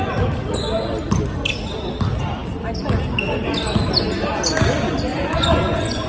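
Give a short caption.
A basketball bouncing on a hardwood court in a large gym, over indistinct voices of players and people courtside that carry on throughout.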